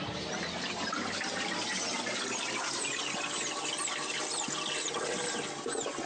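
Tap water running into a steel sink as bean sprouts are rinsed in a plastic colander. Over it, from about one and a half seconds in, kittens mew many times, short and high-pitched, with a few light knocks of the colander near the end.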